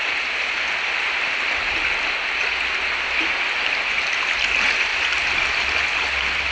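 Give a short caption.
A swollen, fast-flowing creek in flood, rushing steadily.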